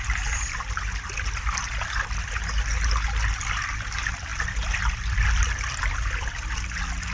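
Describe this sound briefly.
Small woodland brook babbling and trickling over a low drop among tree roots.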